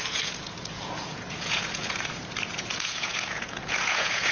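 Polythene bag crinkling and rustling as it is cut open with scissors, in uneven bursts that are louder just after the start and again near the end.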